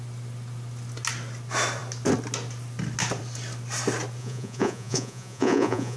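Small tools and parts being handled on a workbench: a string of short clicks, taps and rustles, the loudest about five and a half seconds in, over a steady low hum.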